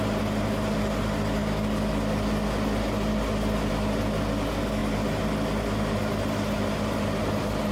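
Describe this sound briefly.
Steady low machine hum with several fixed tones, unchanging throughout.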